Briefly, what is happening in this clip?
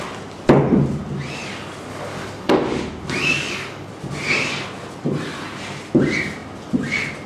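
Rubber squeegee scraping across a screen-printing mesh in a wooden frame, forcing ink through onto fabric.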